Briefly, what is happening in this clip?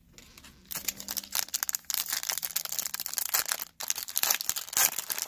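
A foil trading-card pack (2016 Donruss Optic) being torn open by hand.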